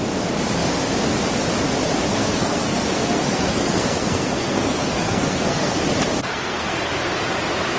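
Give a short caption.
Small stream cascading down a rocky gully.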